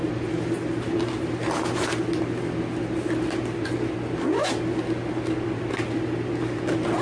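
A zipper on a fabric project bag being pulled in short strokes, with rustling as the bag and fabric are handled; the loudest stroke comes about four and a half seconds in. A steady low hum runs underneath.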